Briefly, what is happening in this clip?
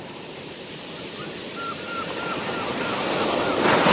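Sea waves washing, with wind buffeting the microphone, and three louder surges of rushing water. Between them come faint runs of rapid, short, high chirps.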